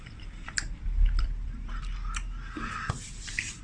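A person chewing a caramel chocolate bar with hazelnut pieces, making faint, scattered small clicks and crunches.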